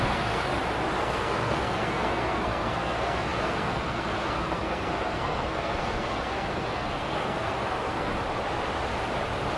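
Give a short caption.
Boat engines running over steady surf and wind noise on the microphone.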